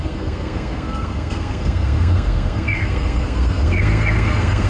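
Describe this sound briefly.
Outdoor street ambience: a steady low rumble of traffic and wind.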